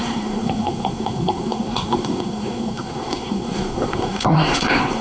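Two people swallowing a shot of liquor: quiet gulps and small mouth and lip clicks. About four seconds in comes a short, louder vocal exhale.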